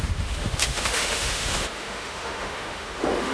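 Wind buffeting the microphone over open-sea waves washing against a boat's hull, with a burst of hiss about half a second in. About halfway through, the sound turns suddenly duller.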